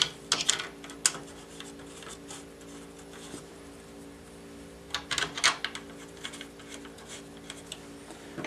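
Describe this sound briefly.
Scattered light clicks and taps of screws and a plastic case fan frame being handled against a steel PC case as the fan is set into place, coming in a few short clusters, over a faint steady hum.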